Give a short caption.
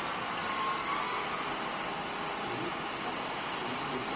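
Cat 966M wheel loader's diesel engine running steadily while its bucket tips a load of sand into a dump truck's bed.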